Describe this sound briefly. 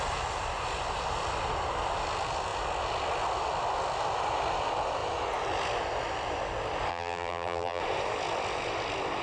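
Airbus A330-200's twin Pratt & Whitney PW4170 turbofans running at high thrust for takeoff: a loud, continuous jet noise with high whining tones that drift in pitch.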